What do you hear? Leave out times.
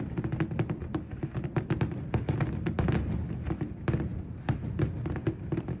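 Fireworks display: aerial shells bursting in quick succession, a dense, continuous barrage of bangs and crackle.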